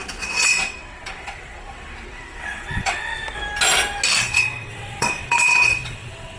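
Steel lug wrench and cheater pipe clinking and knocking against each other and on the wheel nut as a car's lug nuts are loosened: a string of sharp metallic clinks, some ringing briefly, the loudest about five and a half seconds in.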